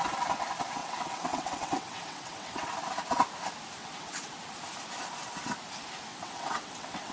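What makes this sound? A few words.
pencil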